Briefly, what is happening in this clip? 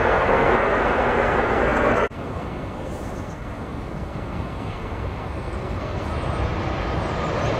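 Twin turbofan engines of a Boeing 787 Dreamliner running loud on the runway.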